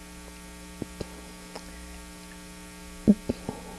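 Steady low electrical mains hum in the recording, with a couple of faint clicks about a second in and a brief soft vocal murmur near the end.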